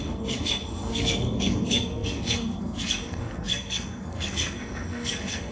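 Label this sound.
robin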